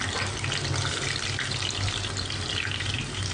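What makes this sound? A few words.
frying onions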